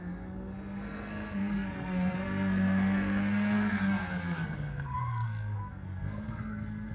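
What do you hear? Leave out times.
1986 Porsche 944's four-cylinder engine revving up and easing off repeatedly under hard autocross driving.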